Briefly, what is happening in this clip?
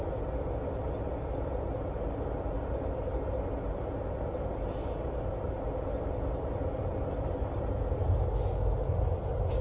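Steady drone of a truck's engine and road noise heard from inside the cab while driving.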